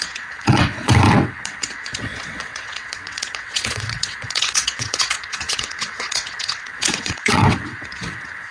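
Scissors snipping through the foil wrapper of a Pokémon card booster pack, twice about a second in, then crinkling and small clicks as the foil pack is handled and opened, with another louder rustle about seven and a half seconds in.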